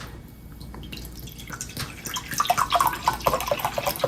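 Orange soda poured from a plastic bottle into a glass measuring cup of warm dissolved gelatin. From about two seconds in the liquid splashes and fizzes with a growing crackle as the carbonation froths up on the hot mixture.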